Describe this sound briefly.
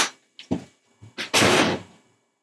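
A door being handled and opened: a run of short clunks and rustles.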